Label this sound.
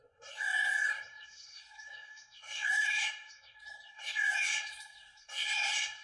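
peacock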